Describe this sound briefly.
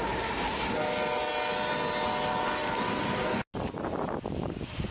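Diesel freight locomotive's multi-chime air horn sounding two long blasts as the train passes, over the rumble of the locomotive and the clicking of the wheels on the rail joints.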